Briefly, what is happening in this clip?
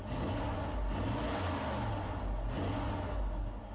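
1978 GMC Suburban's original 350 V8 with Quadrajet carburettor, heard from inside the cab: warmed up after a cold start, it idles steadily with a low rumble.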